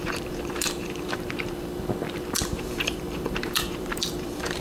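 Close-miked chewing of a mouthful of burger: about five sharp, wet mouth clicks and smacks, spaced irregularly, over a faint steady hum.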